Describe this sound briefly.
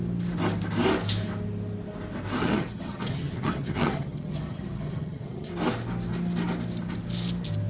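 Wooden pencil sketching on drawing paper: faint, short strokes at irregular intervals as long lines are drawn.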